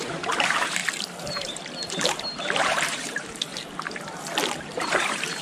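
A wooden oar dipping and pulling through shallow water as a rowboat is rowed: a series of splashy swishes, one with each stroke.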